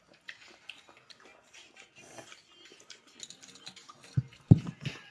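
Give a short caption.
A person eating rice by hand: soft chewing and mouth sounds with small clicks of handling the food.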